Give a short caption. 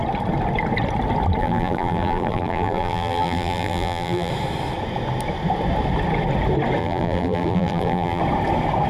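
Underwater sound of a scuba diver breathing through a regulator: a hiss on each inhale and a low burble of exhaled bubbles, about three breaths, over a constant crackling underwater background.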